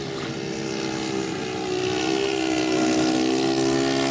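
Radio-controlled model floatplane flying overhead, its motor and propeller making a steady drone that grows louder as it closes in. It is loudest near the end, with a slight drop in pitch as it passes.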